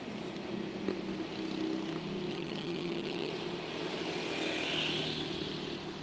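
EF210 electric freight locomotive with two flat cars running away on the main line: a steady rumble with a low hum, easing off near the end.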